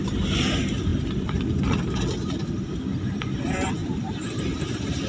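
A moving vehicle's steady low road and engine rumble while driving.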